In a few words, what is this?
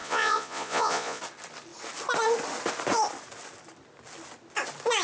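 woman's voice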